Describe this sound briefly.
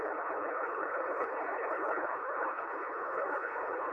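Yaesu FT-450 transceiver receiving on the 27 MHz CB band in USB: a steady hiss of band static from its speaker, an empty channel with nobody answering the call. A few faint steady whistling tones come and go in the hiss.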